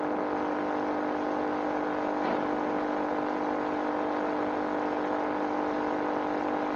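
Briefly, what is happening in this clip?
Meat browning in hot olive oil in a stainless steel saucepan: a steady sizzle under a constant hum of several fixed tones.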